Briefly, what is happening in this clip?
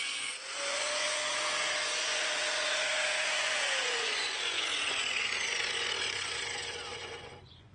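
Porter-Cable 6-amp angle grinder with a cutting wheel cutting through rusty steel angle iron.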